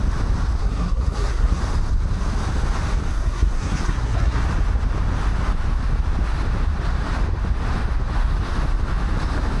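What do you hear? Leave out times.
Car driving at speed: steady, loud road and wind noise with a deep rumble.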